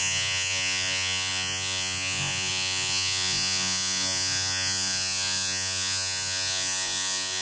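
Workshop machinery running steadily: a continuous hiss over a low, even hum, with no separate knocks or strikes.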